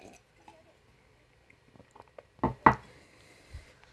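A man drinking water from a glass: faint sipping and mouth sounds, then two short, louder knocks close together a little under three seconds in.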